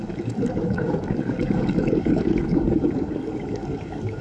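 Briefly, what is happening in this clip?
A scuba diver breathing through a regulator underwater. Each breath gives a short hiss on the inhale.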